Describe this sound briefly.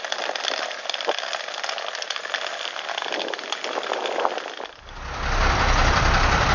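Engine of a large four-wheel-drive off-road tour bus idling.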